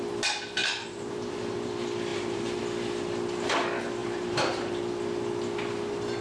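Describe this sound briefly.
A plate and a paper towel roll being handled at a kitchen counter.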